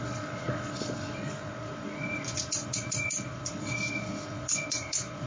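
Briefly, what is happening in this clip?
Light plastic clicks and taps of toy tweezers from a toy doctor set being handled, coming in a few quick clusters of sharp clicks.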